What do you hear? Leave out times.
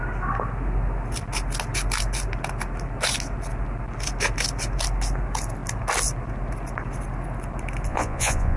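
Small scissors snipping through folded paper: faint, irregular snips and clicks.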